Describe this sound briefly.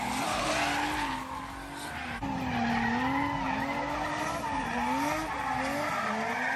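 Drift cars sliding through corners: engines revving up and down with the throttle as they hold the slide, over tyres squealing.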